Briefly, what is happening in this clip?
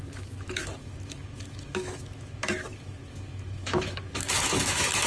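Noodles being stirred and tossed in a hot pan with a wooden spatula.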